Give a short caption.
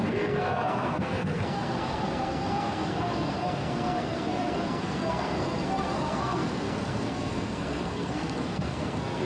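Street ambience of indistinct voices from people and a crowd over steady traffic noise.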